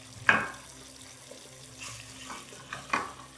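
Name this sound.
spoon stirring pot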